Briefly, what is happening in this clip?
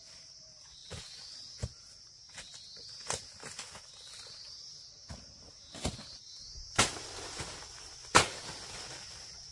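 A steady high-pitched insect chorus, with scattered close knocks and snaps.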